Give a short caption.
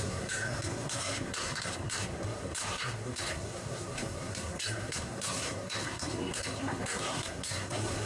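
Beef intestines (gopchang) and vegetables being stir-fried: rapid scraping and tapping of metal spatulas on the hot pan over a steady sizzle.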